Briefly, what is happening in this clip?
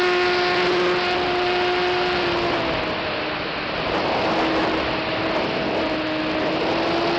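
Model Yak aerobatic plane's motor and propeller heard from onboard over wind rush.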